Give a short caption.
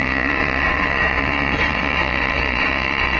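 Outdoor central AC condensing unit running, with its compressor and newly replaced condenser fan motor going together: a steady electric hum.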